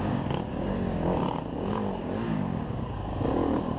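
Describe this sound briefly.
Enduro motorcycle engines revving up and down in short blips at low speed.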